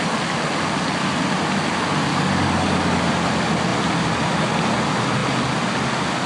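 Steady road traffic noise, with a vehicle's low hum swelling slightly about halfway through.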